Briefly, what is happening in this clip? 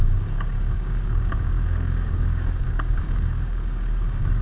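Delivery truck's engine running at low speed, a steady low rumble heard inside the cab, with a few faint scattered clicks.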